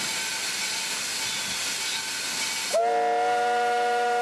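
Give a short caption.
Narrow-gauge steam locomotive NG 123 standing with a steady hiss of steam.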